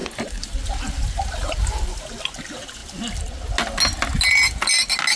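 Water splashing from the tap of a metal water tank as hands wash something under it, with a few sharp knocks and a louder splash near the end.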